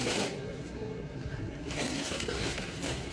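Crinkling plastic of a large multipack bag of chips being handled, in bursts near the start and again about halfway through, with a sharp click a little after three seconds, over a steady faint hum.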